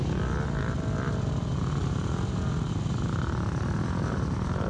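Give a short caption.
Enduro dirt bike engines running steadily.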